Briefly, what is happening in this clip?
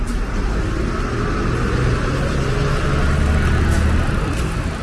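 A motor vehicle passing close by on the street.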